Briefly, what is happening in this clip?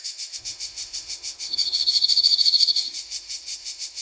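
Cicadas chorus steadily throughout, a dense pulsing high-pitched buzz.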